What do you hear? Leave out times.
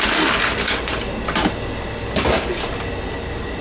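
Kitchen handling sounds: a plastic food container clicking and rustling as noodles are shaken out of it into a saucepan.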